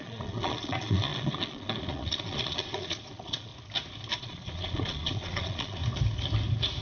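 Footsteps on the gravel ballast and ties of a subway track: a quick, irregular run of crunches and clicks. A low rumble joins in about halfway through.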